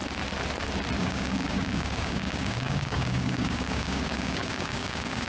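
Steady rain, with many separate drops ticking sharply close to the microphone, one louder tick about half a second in.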